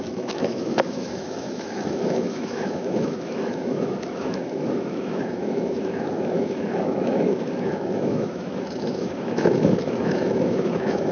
Sound effects > Human sounds and actions
skate board rolling
Skate board on raod, close up.